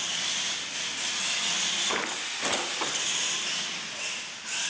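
R/C monster truck driving on a concrete floor: a steady high-pitched whine and hiss from its motor, gears and tyres, with three short knocks about two to three seconds in.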